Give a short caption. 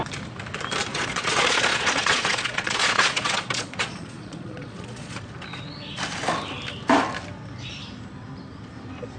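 Two bursts of scraping and rustling.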